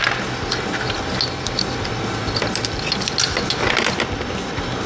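Small plastic parts and wires clicking and rattling as hands work an LED headlight bulb's pass-through wiring harness and its plastic dust cover. The clicks come irregularly, with a cluster right at the start and another about four seconds in.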